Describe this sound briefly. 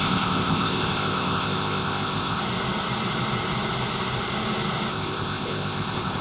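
Steady workshop background noise while the tool is fitted.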